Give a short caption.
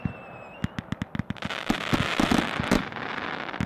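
Consumer fireworks going off in a dense run of sharp bangs as shots burst in the air.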